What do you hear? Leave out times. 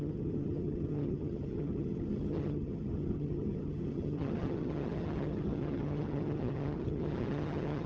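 Wind buffeting the microphone of a camera riding on a road bike during a fast descent: a loud, steady low rumble, with a hiss of rushing air that fades and returns several times.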